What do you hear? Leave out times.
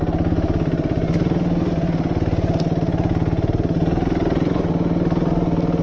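Suzuki RMX450Z dirt bike's single-cylinder four-stroke engine running at low revs on a slow trail ride.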